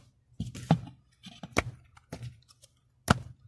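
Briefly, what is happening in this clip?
Hands handling a small paper flip book: pages rustling and riffling, with several sharp clicks as the booklet is turned and its pages snap past.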